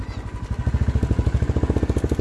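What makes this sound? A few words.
motorcycle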